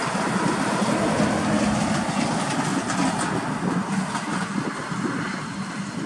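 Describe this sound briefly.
Volvo FH truck with a livestock trailer passing on the highway.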